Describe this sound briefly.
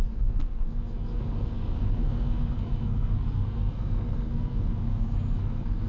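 Mercedes C63 AMG's V8 engine, heard from inside the cabin, running at low revs in slow traffic with a steady low rumble.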